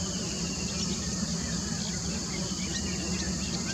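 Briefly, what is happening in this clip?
Outdoor ambience: a steady high drone of insects with small birds chirping and calling on and off over it, above a low steady hum.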